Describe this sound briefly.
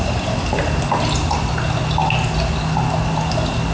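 Oil glugging and dripping in small irregular spurts as a bottle of oil drains into a two-stroke dirt bike engine's oil fill hole, over a steady low hum.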